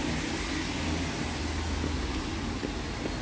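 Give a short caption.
Traffic on a rain-wet city street.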